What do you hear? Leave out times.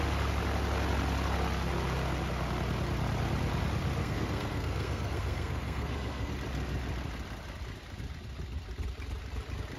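Continental IO-520-BB fuel-injected flat-six aircraft engine, newly fitted to a Ryan Navion and uncowled, running on its first ground run with a steady low drone.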